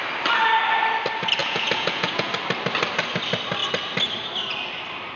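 Badminton doubles rally: racket hits on the shuttlecock and quick thudding footwork on the court, a fast run of sharp hits and thuds that stops about four seconds in.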